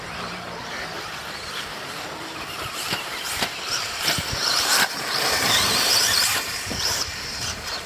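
Radio-controlled off-road car driving over a dirt track: a high motor whine rising and falling with the throttle, with a few sharp knocks along the way.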